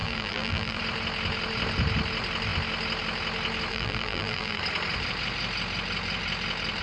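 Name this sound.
diesel engine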